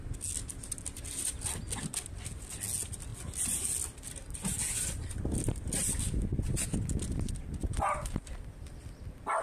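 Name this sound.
dog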